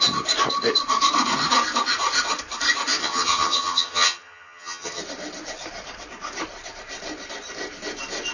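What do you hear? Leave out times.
Hand file rasping back and forth on stainless steel, taking off burrs and sharp edges.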